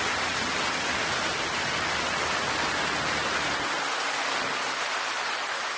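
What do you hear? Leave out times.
Wind and road noise rushing past a BMW adventure motorcycle riding along at speed, with its engine running underneath.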